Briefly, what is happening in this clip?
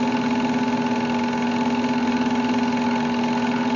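Sears Tower movie projector running as it shows a reel of home-movie film: a steady motor hum with a slight waver.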